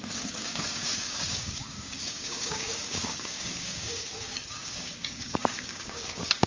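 Wild boar sows scuffling and chasing on dry, leaf-littered ground: hoof steps and rustling litter, with a few sharp knocks near the end.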